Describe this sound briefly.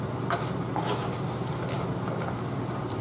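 Plastic fork picking, scraping and tapping in a styrofoam takeout container: scattered short clicks and scrapes, a few at a time, over a steady low hum.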